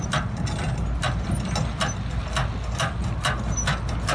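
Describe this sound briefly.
Wheeled Crafco rubber melter cart being worked along the pavement.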